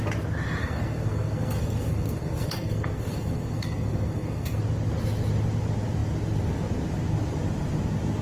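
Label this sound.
dishes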